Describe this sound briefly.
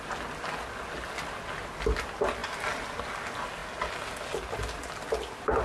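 A wooden spoon stirring and mashing thick, stiff water fufu (cassava dough) against the sides of a stainless steel pot. It makes irregular soft knocks and sticky squelches, a few of them louder.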